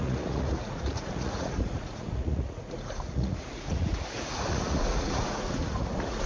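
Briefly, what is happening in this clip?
Ocean whitewater washing around a surfboard being paddled out, with wind buffeting the action camera's microphone.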